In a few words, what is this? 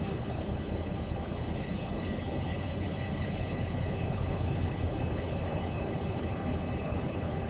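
diesel locomotive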